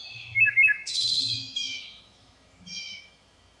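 Songbird calls: a few quick chirps, then a longer trill about a second in, and a short call near the three-second mark.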